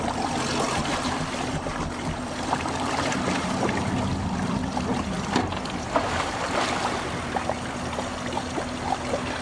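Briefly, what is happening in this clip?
Outboard motor idling as a bay boat eases in.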